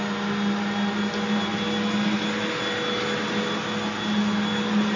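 Vacuum cleaner running steadily in the background: a constant motor hum.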